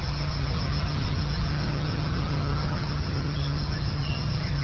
鳴鳳公園, Guanxi Township - in the Park
in the Park, Traffic sound, Insects sound, sound of the birds
Hsinchu County, Guanxi Township, 竹28鄉道7號, 25 July 2017